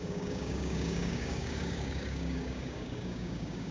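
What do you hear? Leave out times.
Small motor scooter engines running at low speed.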